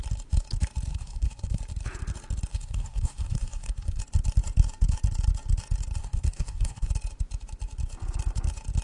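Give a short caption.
Fast fingertip tapping on a hand-held object pressed close to the microphone: a dense, rapid run of soft, deep taps.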